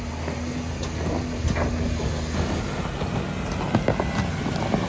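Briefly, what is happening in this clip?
Jeep Wrangler engines working slowly up a rocky dirt trail climb.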